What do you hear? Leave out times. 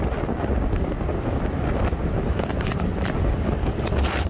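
Heavy wind rush buffeting the microphone of a camera on a moving motorcycle, a steady rumbling roar heaviest in the lows, with a few brief knocks.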